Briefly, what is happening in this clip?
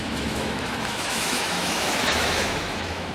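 Traffic on a rain-soaked city street.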